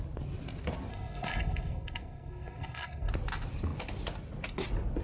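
Scuffling and scattered clicks on a tiled floor as an Indian civet is cornered and grabbed, with one sharp knock about a second in.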